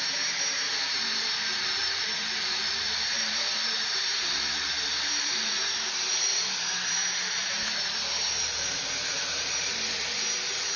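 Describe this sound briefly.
Electric hand angle grinder running steadily with a fine 240-grit sanding disc, a steel knife blade held against it to sand off rust. A loud, steady high motor whine sits over the grinding noise.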